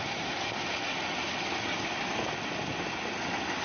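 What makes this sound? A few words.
combine harvester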